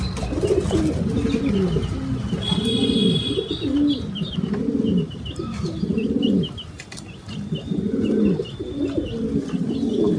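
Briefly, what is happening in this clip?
A flock of domestic fancy pigeons cooing continuously, many overlapping low, rolling coos.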